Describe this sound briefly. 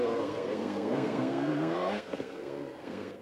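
Off-road enduro motorcycle engine revving up and down as the bike is ridden, its pitch rising and falling repeatedly.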